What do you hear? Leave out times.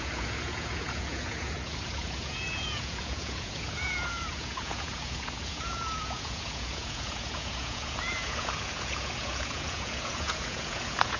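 Steady rush of rainwater running.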